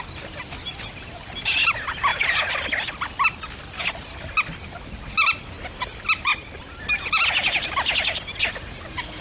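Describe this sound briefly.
Black-winged stilts calling.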